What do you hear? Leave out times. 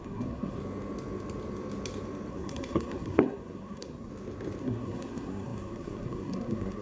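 Cooking oil being poured into an empty nonstick frying pan over a steady background hum.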